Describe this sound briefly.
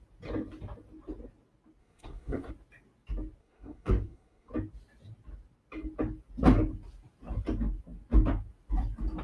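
LEGO bricks and plastic parts bags being handled: a run of irregular clicks, knocks and rustles as pieces are sorted and fitted.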